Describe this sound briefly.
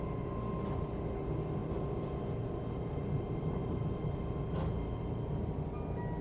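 Keihan electric train heard from inside the car, moving slowly through a station.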